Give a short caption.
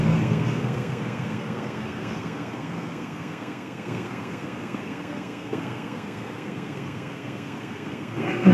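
Steady low machine hum, with a few light knocks and clinks of glassware being handled and set down.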